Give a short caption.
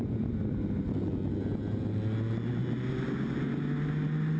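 Racing kart engine heard close up from onboard.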